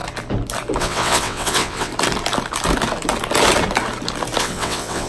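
Crinkling and clicking of plastic and cardboard cookie packaging as a box of Golden Oreos is worked open, with one sharp snap about three and a half seconds in.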